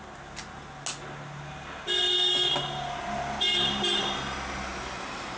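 A vehicle horn honking from outside. There is one blast of under a second, then two short toots about a second later, over a steady low hum. Two sharp clicks come earlier.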